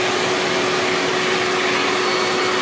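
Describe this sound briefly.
Hyla water-filter vacuum cleaner running with a steady whine and suction noise as its nozzle works over the keys.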